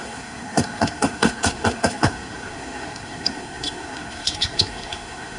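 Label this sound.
tweezers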